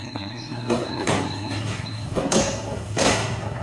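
A few sharp plastic clicks and knocks as a TV's plastic frame piece is pressed and snapped into place around the display panel.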